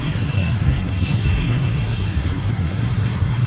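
Steady low rumble of distant road traffic, with a few faint high tones above it.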